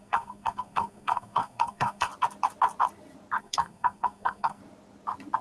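Dry scruffy paintbrush pouncing on the painting surface: a run of short, dry taps, about four a second, pausing briefly a little past halfway and then going on.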